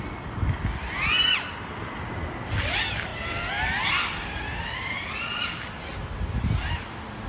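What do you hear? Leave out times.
FPV racing quadcopter's motors whining, their pitch sweeping sharply up and down with throttle punches, over a low rumble of wind and airflow.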